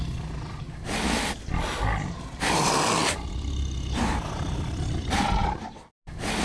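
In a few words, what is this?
tiger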